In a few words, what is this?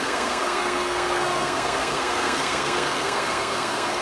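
vacuum cleaner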